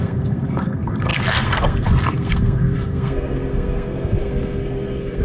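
Boat on the water: a steady low rumble with a steady hum, and a short burst of noise about a second in.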